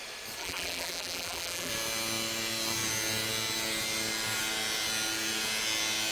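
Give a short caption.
A Makita 4.5-inch angle grinder fitted with two back-to-back 24-grit sanding discs, grinding away crown molding to cope an inside-corner profile. A steady motor whine runs under a loud, gritty rasp of abrasive on wood.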